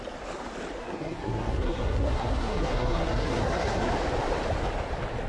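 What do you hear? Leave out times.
Sea waves washing and surging over shoreline rocks, with wind buffeting the microphone.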